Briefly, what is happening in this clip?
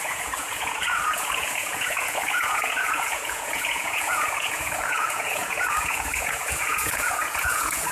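Rainforest ambience: a dense, unbroken texture of short chirps and calls under a high hiss.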